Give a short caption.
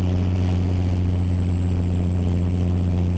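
John Deere 6930's six-cylinder turbo diesel engine running steadily under way. The engine note shifts pitch several times, and a thin high turbo whistle rises and falls with it.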